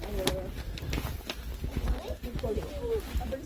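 Voices talking softly and unclearly, with scattered sharp clicks and a steady low rumble underneath.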